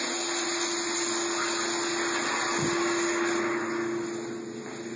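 An electric blower running steadily: an even rushing whir with a steady hum under it, as from a restroom hand dryer or ventilation fan.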